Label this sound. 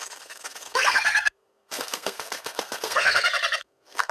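plastic cups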